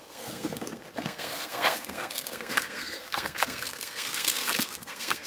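Paper photographs and papers being handled and shuffled: irregular rustling and crinkling with many small sharp clicks, starting about half a second in.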